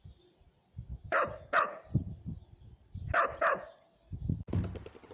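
Dachshund barking: two quick barks, a short pause, then two more.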